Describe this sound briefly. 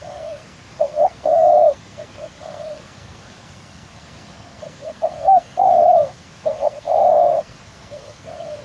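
Spotted dove cooing.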